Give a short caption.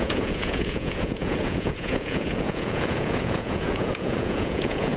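Wind rushing and buffeting over an action camera's microphone as a downhill mountain bike descends fast, with the clatter and knocks of the bike and its tyres over dirt and stones.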